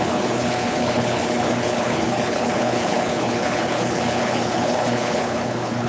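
Machinery of a dried-seaweed cleaning line running: a loud, steady hum with a hiss over it.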